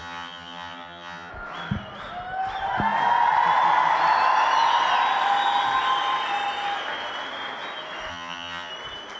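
A congregation applauding, swelling about two and a half seconds in and slowly fading toward the end, with high held voices sounding over the clapping.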